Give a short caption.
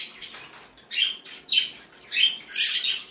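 A room full of pet budgies, cockatiels, canaries and other small parakeets chirping and chattering at once, with frequent short squawks over one another.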